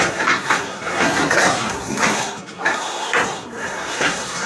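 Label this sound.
plaster scraping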